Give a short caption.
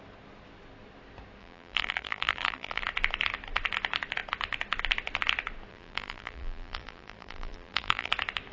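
Owlab Spring Alice-layout mechanical keyboard, with stock TTC Wild switches, a polycarbonate plate, leaf-spring mounting and XMI Handarbeige keycaps, being typed on. A few lone keystrokes come first.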